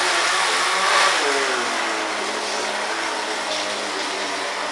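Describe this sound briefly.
Electric RC boat motor running at high speed.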